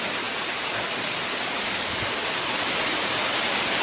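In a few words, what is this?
water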